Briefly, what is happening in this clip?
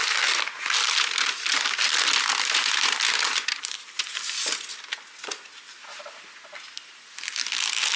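Tissue paper and a clear plastic garment bag crinkling as they are unwrapped by hand, in two long bouts with scattered quieter rustles between.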